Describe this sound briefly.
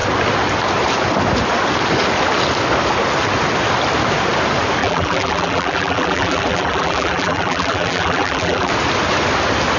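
Shallow river running over stones, a steady rush of water.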